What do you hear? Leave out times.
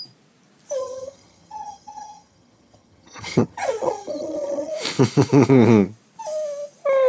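A dog whining in a string of short, high whimpers.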